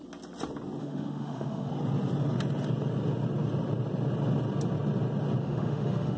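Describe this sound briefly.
A metal spoon clinking now and then against a ceramic cup.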